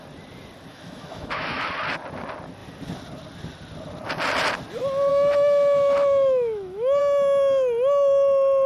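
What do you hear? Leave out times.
Wind rushing over the microphone, with two stronger gusts.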